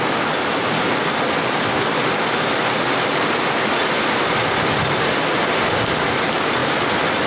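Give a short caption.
Steady rain falling on wet pavement.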